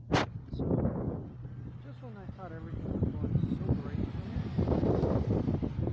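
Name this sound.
vehicle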